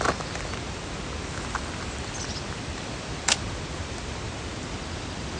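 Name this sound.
bird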